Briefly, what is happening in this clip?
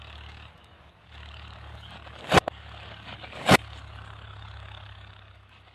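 A pile of firecrackers buried in a hole in the ground exploding one after another: about fourteen sharp bangs at uneven intervals.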